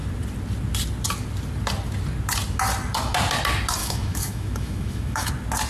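A utensil clinking and knocking against a mixing bowl while coleslaw is stirred together with mayonnaise and seasoning. The strikes come irregularly, several quick ones bunched in the middle.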